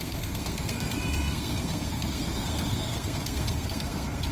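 Engine of a dragon-themed kiddie train ride running steadily, with a rapid clicking clatter over a low rumble as the cars run on the track.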